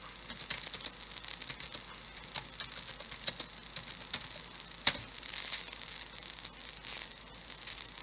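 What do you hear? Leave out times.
Irregular light clicks and taps of computer keys.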